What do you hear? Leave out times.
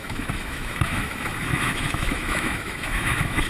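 Stand-up paddleboard paddle dipping and pulling through calm river water, with splashing and dripping in swells, and a few sharp knocks.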